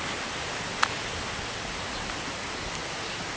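Steady outdoor wind rush across the microphone, with one sharp click about a second in.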